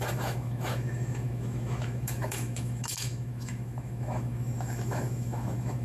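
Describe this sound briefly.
Scattered plastic clicks and knocks from handling a two-part epoxy cartridge: uncapping it, fitting a mixing nozzle and seating it in a dual-cartridge dispensing gun, over a steady low hum.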